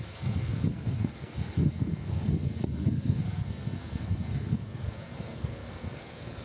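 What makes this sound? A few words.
engine, machete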